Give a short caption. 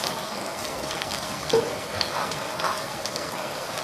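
Hot oil sizzling and crackling with many small pops around breaded banana fritters frying in a pan.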